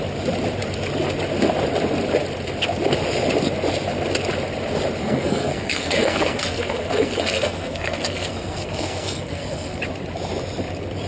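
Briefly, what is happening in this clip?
Sea water washing and splashing against the rocks of a jetty, with a steady rush of wind on the microphone.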